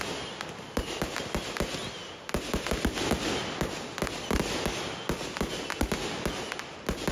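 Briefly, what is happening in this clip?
Fireworks going off in a rapid, continuous barrage.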